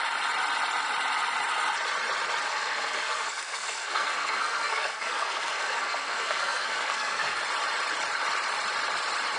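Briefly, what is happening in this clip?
Wood lathe running while a hand-held turning chisel cuts into a spinning wooden blank, a steady rasping cut with chips flying off.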